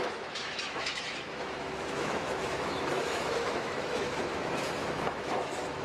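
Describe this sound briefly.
Hitachi long-reach demolition excavator running steadily while its demolition tool breaks into a building, with repeated cracks and clatters of breaking and falling concrete and rubble.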